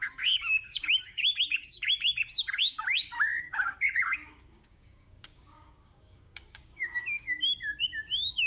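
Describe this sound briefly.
White-rumped shama singing: three long runs of fast repeated notes, with short, sharp call notes scattered between them.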